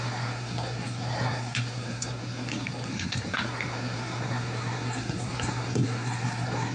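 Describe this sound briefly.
English Springer Spaniel puppy playing with a soccer ball indoors: scattered light clicks and taps at irregular intervals, over a steady low hum.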